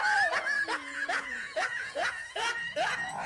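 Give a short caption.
A person screaming and laughing: a held cry.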